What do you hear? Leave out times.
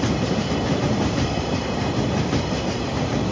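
Diesel-hauled freight train passing close by: a low drone from the DD51 and DF200 diesel locomotives as they approach and go by.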